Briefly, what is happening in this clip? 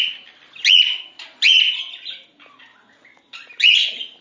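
Caged pet birds calling.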